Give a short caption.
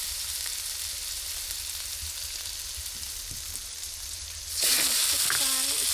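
Fish and spices frying in hot oil in a pan, sizzling steadily.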